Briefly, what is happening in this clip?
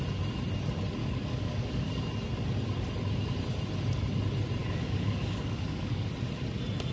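Steady low rumble of road traffic, motor vehicles running.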